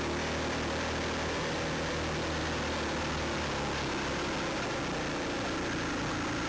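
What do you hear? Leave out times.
Trail motorcycle engine running at low revs as it is ridden slowly along a rough lane, its note rising and falling a few times with the throttle.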